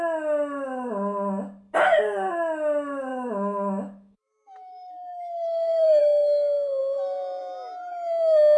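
Small dogs howling: two short howls, each starting high and sliding down in pitch. After a brief pause comes a long, drawn-out howl from several dogs in heat together, held steady and growing louder near the end.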